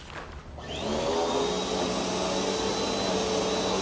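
A spray bottle spritzes once, then about a second later an upright vacuum cleaner starts up with a rising whine and runs steadily.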